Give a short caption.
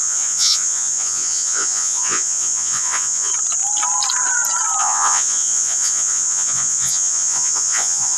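Steady high-pitched insect buzz.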